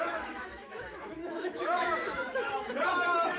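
Chatter: several people's voices talking over one another, with no single clear speaker.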